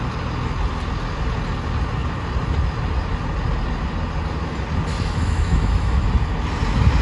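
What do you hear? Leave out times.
Networker Turbo diesel multiple unit idling.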